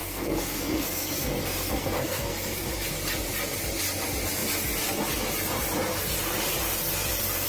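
Wind blowing across the microphone: a steady rushing hiss with a low rumble underneath.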